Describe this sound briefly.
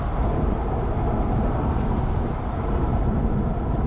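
Steady motor vehicle noise of road traffic: a continuous low rumble with faint steady engine tones.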